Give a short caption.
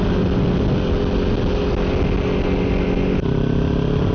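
Kawasaki Ninja 300's parallel-twin engine running while riding.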